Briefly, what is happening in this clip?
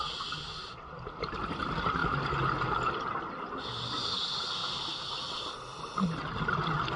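Scuba diver breathing underwater through a demand regulator.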